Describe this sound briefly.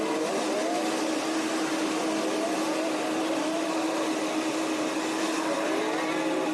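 Gas pump running as it dispenses fuel into a truck, a steady mechanical hum with a constant tone.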